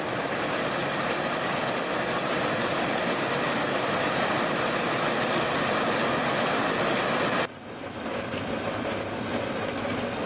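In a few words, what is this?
stone saw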